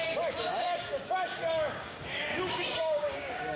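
Several voices shouting over each other, the words indistinct: coaches and spectators yelling during a wrestling bout.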